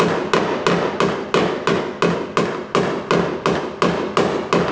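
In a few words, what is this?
hammer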